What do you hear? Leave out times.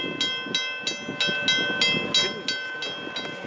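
Level-crossing warning bell ringing in steady, evenly repeated strokes.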